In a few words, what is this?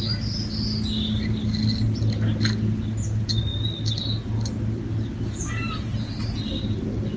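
birds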